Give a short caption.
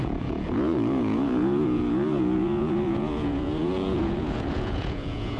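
Yamaha 450 motocross bike's four-stroke single-cylinder engine, heard from on the bike, revving up and dropping off again and again as the rider opens and closes the throttle around the track.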